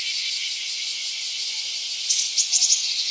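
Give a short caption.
Crickets chirping in a steady, evenly pulsing high trill.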